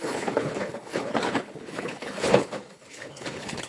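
A cardboard toy box rustles and scrapes as it is handled and tipped upside down, while clear plastic track tubes slide out of it. The sound comes in a few irregular bursts, the loudest about two and a half seconds in.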